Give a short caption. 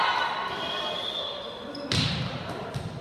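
Volleyball impacts echoing in a gymnasium during a rally: a few sharp hits.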